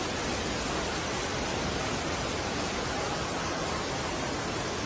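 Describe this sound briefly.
Floodwater rushing, a steady, even rush of water with no breaks.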